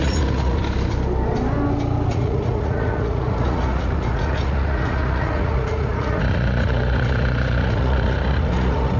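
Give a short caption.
Tractor engine running steadily while driving.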